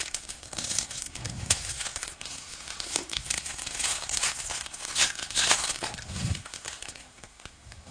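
Foil wrapper of a trading-card pack being torn open and crinkled by hand, a run of soft crackles that dies away near the end.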